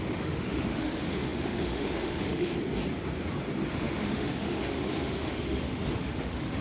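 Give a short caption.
A train passing close by on the rails.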